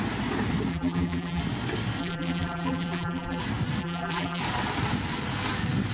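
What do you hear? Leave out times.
Caterpillar 312C hydraulic excavator's diesel engine running steadily under load, with occasional sharp knocks and clanks from its work.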